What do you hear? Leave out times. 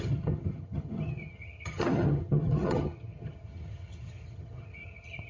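Wooden cabinet door of an old washstand being swung shut and pushed closed by hand.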